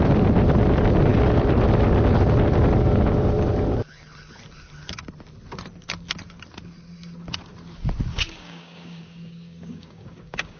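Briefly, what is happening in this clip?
Outboard motor of a small aluminium boat running at speed.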